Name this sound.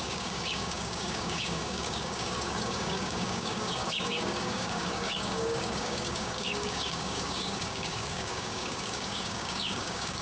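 birds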